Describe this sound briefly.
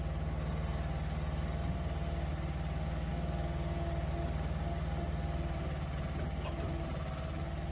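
Truck's diesel engine running steadily to power a loader crane's hydraulics, with whining tones over it that shift as the crane moves.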